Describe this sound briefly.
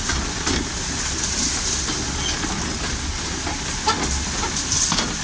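Narrow-gauge train in motion: a steady rumble and rattle of the carriage running on 2 ft gauge track behind a Baguley-Drewry diesel locomotive.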